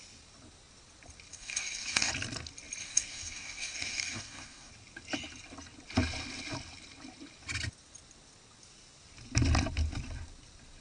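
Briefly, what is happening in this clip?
Irregular knocks, thumps and rattles of fishing gear, a landing net and a long plastic measuring board, being handled against a plastic fishing kayak.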